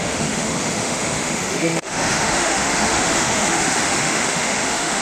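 Sea surf washing steadily onto the shore, an even rushing noise, cut off for an instant about two seconds in.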